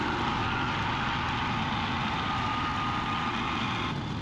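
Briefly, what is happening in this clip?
Thirty-year-old hammer knife mower running steadily while cutting small weeds, with a steady whine over its engine noise.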